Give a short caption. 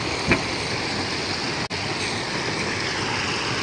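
Shallow stream rushing and foaming over rocks, a steady wash of water.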